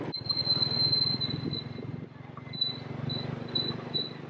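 A quad bike's small engine running as the ATV rolls along a dirt road, a low, evenly ticking rumble. Over it a thin high whine starts just after the beginning, held steady at first and then pulsing about twice a second.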